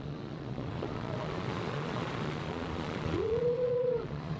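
Rush of water and wind past a moving yacht, over the low steady hum of its engine. Near the end comes one loud drawn-out tone, about a second long, that rises and then falls.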